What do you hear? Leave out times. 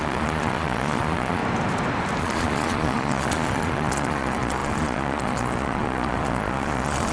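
Steady outdoor background noise, a mix of low rumble and hiss, with a few short, high bird chirps.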